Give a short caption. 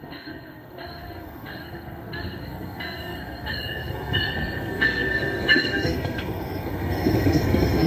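VIA Rail passenger train headed by a GE P42DC diesel locomotive approaching and speeding through a station.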